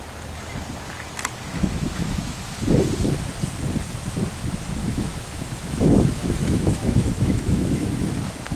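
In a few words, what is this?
wind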